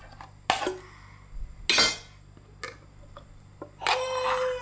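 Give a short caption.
Sharp metallic clicks and short scrapes as a metal utensil pries up the ring-pull tab on a tin can.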